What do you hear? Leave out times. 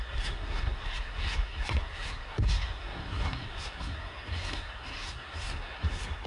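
A microfiber cloth rubbing and wiping over a freshly applied touchscreen protector film, with light scattered handling taps.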